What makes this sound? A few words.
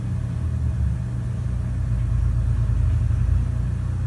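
room rumble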